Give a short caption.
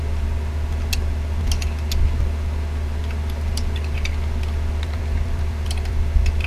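Typing on a computer keyboard: irregular runs of keystroke clicks.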